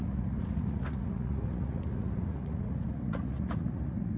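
A Ford F-150 pickup's 3.5-litre V6 idling steadily, a low even hum, with a few faint clicks over it.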